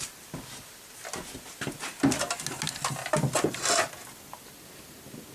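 Handling noise: scattered clicks and knocks as a hand moves close by, with a dense run of sharp clicks and knocks from about two to four seconds in. The loudest knock comes at the start of that run.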